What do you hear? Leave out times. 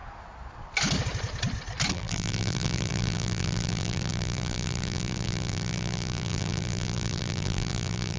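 A hand-propped 37 hp half-VW airplane engine, an air-cooled two-cylinder opposed engine turning a wooden propeller, starts up. A couple of sharp clicks come first.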